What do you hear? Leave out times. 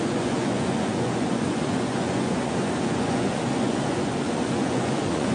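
Steady, unchanging rushing hum of a JR Kyushu 787 series electric train standing at the platform, its onboard equipment running.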